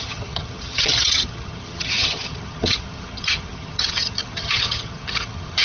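A series of light clicks and taps with a couple of short rustles, the loudest a little over half a second in: a paintbrush and small metal watercolour tins being handled on a desk.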